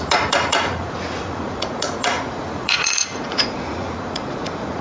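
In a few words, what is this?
metal parts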